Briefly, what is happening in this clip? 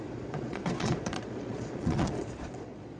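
Metal chain weights of a cast net clinking and knocking against stones as the wet net is lifted and shaken out, a handful of sharp clicks scattered through.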